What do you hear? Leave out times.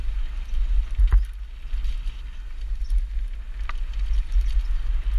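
Mountain bike ridden fast down a dirt woodland trail: a steady heavy rumble of tyres and rushing air, with sharp knocks and rattles from the bike over bumps several times.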